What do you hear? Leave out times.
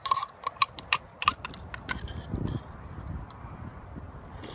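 Metal utensil clinking and scraping against the inside of a tin can of beans and franks.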